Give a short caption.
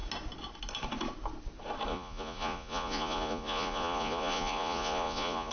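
Small metal clicks and scraping of screws being turned by hand with a screwdriver while an aluminium CNC pedal plate is fitted to an electric unicycle's pedal.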